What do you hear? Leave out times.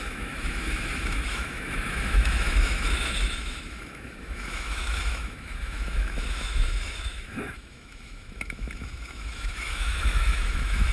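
Skis running on groomed snow.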